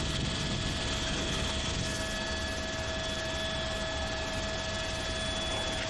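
Steady engine and rotor noise inside a news helicopter's cabin, with a constant whine of several high tones over an even rushing noise.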